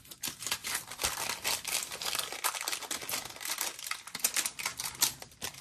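A sheet of wax paper crinkling and crackling as it is rubbed flat over a paper planner page and then pulled away from it.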